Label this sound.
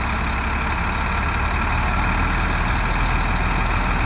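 diesel engine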